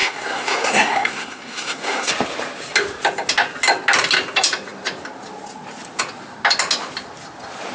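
Irregular metallic clinks and clatter of hand tools and sockets being picked up and handled on a concrete floor, with sharp clicks scattered unevenly through the whole stretch.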